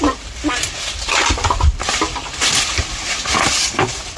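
Dry leafy branches rustling and crackling as they are gathered and handled, in short bursts about once a second.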